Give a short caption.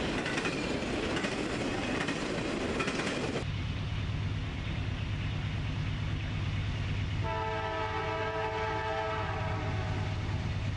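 Container cars of an intermodal freight train rolling past with steady rail noise.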